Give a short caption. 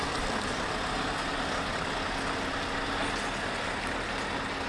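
Scania S520's V8 diesel truck engine running steadily as the truck and trailer manoeuvre.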